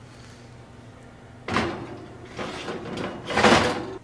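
Oven door opened and the wire oven rack slid as the pizza crust is put in to bake. There is a sudden sliding scrape about two seconds in and a louder one near the end.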